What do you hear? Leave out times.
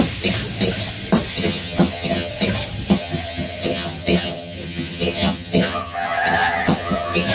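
Chopped vegetables sizzling in oil in a black iron kadai, with a spatula scraping and clinking against the pan as they are stirred.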